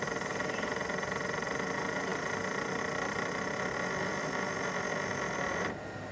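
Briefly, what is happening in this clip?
A 3D internal crystal laser engraving machine running as it engraves inside a crystal block: a steady machine tone of several pitches with a rapid, even pulsing.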